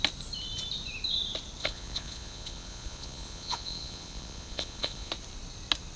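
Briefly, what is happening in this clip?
Scattered sharp clicks of a carrion crow's beak pecking at food in a plastic feeder dish, over faint chirps and short warbling phrases from small songbirds and a low steady background noise.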